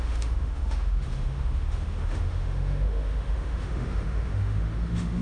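A steady low mechanical rumble with a few light clicks, under the faint rubbing of a soapy wash mitt being worked over a car's wheel and bonnet.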